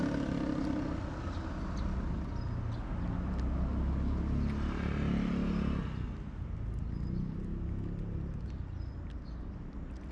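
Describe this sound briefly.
Two motor vehicles pass by.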